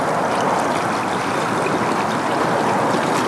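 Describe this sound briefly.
Steady rushing water noise as an inflatable kayak is pushed along by a Rhino V18 electric outboard.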